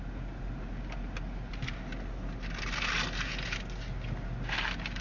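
Hand-held pressure-wash wand spraying water onto the car's windshield and body before it enters the tunnel wash, heard from inside the car. The spray hisses in two swells, about two and a half seconds in and again about four and a half seconds in, over a steady low hum.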